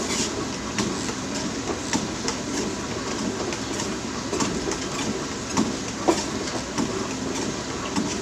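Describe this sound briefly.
Treadmill running at a slow walking pace.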